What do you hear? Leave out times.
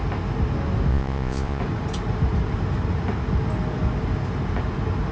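Steady low rushing cabin noise of an Airbus A220-300 airliner in flight, the airflow and engine noise as heard from a passenger seat.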